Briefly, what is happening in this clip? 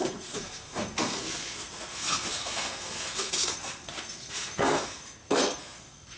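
Cardboard packaging rustling and scraping as pieces are lifted out of a large grill shipping box.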